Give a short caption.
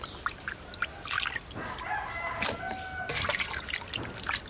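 Water splashing and dripping as whole octopuses are rubbed and washed by hand in a metal basin of water. Chickens call in the background.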